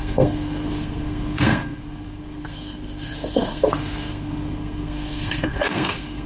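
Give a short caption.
Scattered light clicks and knocks of a steel knife and a 3D-printed plastic sharpener base being handled on a table, metal tapping against plastic and magnets.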